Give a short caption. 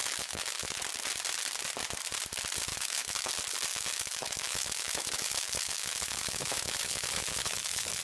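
Several ground fireworks going off at once, a dense, continuous crackle of rapid pops that never lets up.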